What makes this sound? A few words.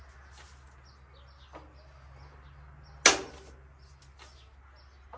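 clutch lever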